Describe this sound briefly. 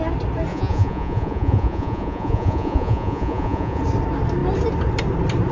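Running noise inside a moving AREX Express train: a steady low rumble with a thin steady hum above it and scattered small clicks and knocks.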